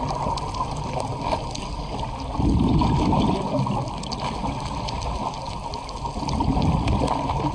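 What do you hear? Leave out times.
Scuba diver breathing through a regulator underwater.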